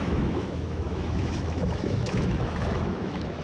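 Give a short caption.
Shallow surf washing and splashing against the hull of a NuCanoe Frontier 12 kayak as it is launched through the shore break, with heavy wind rumble on the microphone.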